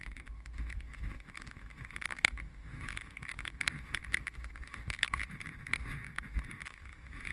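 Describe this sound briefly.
Skis sliding over packed snow on a downhill run: a steady hiss with a low rumble and frequent sharp clicks and knocks, heard through a body-worn GoPro.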